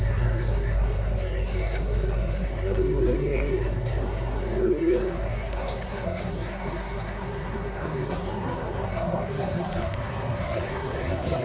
Soundscapes > Indoors
Space, Birds, Urban, Birds and Voices - Biennale Exhibition Venice 2025
Space, birds, urban, voices and birds Sound recorded while visiting Biennale Exhibition in Venice in 2025 Audio Recorder: Zoom H1essential